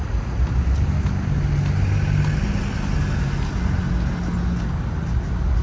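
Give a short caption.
Car engine running.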